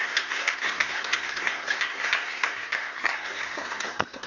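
Audience applauding: many hands clapping at once, thinning out and dying away over the last second or so.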